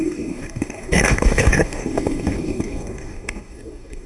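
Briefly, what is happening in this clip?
Muffled water sound heard by a camera underwater.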